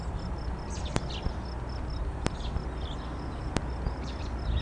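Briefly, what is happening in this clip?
Boeing 737 jet landing at a distance.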